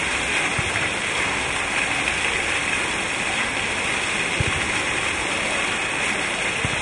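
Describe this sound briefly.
Ground-level fountain jets shooting up and splashing steadily back onto wet paving, a continuous rushing water sound.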